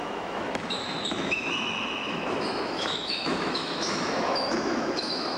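Basketball players' shoes squealing again and again on the gym court floor, short high squeaks at shifting pitches. A sharp knock comes about half a second in.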